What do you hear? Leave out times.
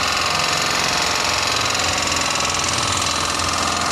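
Elepaq EC3800CX portable generator's single-cylinder four-stroke gasoline engine running steadily at its governed speed. The speed is back up to normal now that a worn governor spring, which had left the engine running slow with low output, has been replaced.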